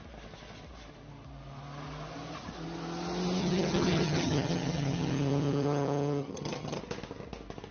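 Rally car's engine coming up the hill under hard acceleration, rising in pitch and growing loud as it nears, with a brief dip at a gear change about four seconds in. The engine sound cuts off abruptly about six seconds in.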